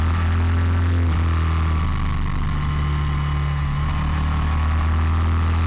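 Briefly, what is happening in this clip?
Motorcycle engine heard from an onboard camera at racing speed, its note stepping up and down through the gears.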